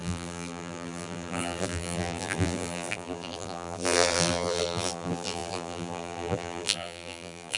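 Close-up eating sounds of a man eating rice and smoked pork by hand from a banana leaf: fingers scooping and squishing the rice, chewing and lip-smacking, with scattered sharp clicks. A louder burst of mouth noise about three and a half seconds in as a big handful goes into his mouth.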